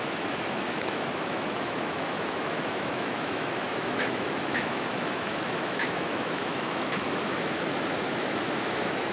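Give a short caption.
Steady rush of fast-flowing water in a channel running beneath metal grates.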